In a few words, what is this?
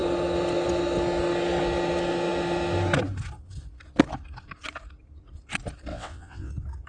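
hot air gun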